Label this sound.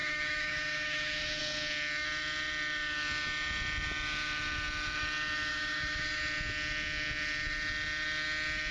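RC helicopter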